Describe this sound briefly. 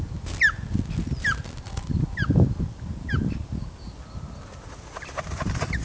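Ospreys mating on the nest.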